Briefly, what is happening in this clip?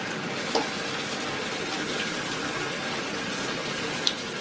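Water running steadily from a bathtub tap.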